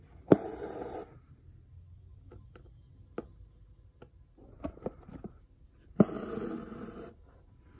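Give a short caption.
Hand embroidery in a hoop on a cap: a needle clicks through the stiff fabric now and then.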